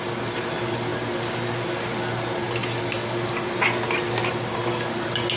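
Broccoli florets dropped from a glass bowl into a frying pan of beef, with a spoon knocking against the bowl: a run of light knocks and clatter starting about three seconds in, loudest near the end, over a steady low hum.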